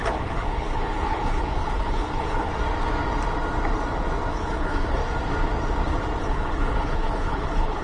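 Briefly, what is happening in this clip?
Steady riding noise at speed.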